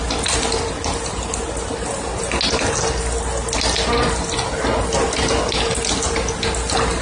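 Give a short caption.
Breaded flounder fillets frying in hot oil: a faint sizzle with scattered small pops and crackles, over a faint steady hum.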